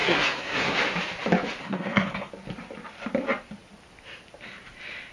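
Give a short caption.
Hands rustling and crinkling through a box and its packing as it is opened.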